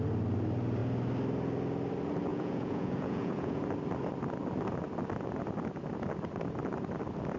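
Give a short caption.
Tow boat's engine running at speed.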